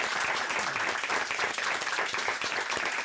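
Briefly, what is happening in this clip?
A small audience and the panel applauding steadily, many hands clapping at once.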